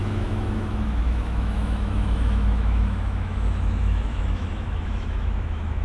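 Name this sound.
diesel locomotive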